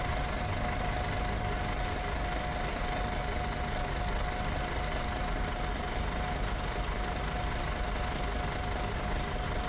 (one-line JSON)
{"title": "cologne, breslauer platz, bus station", "description": "at the main bus station, a bus driving in and standing with running engine\nsoundmap nrw - social ambiences and topographic field recordings", "latitude": "50.94", "longitude": "6.96", "altitude": "54", "timezone": "Europe/Berlin"}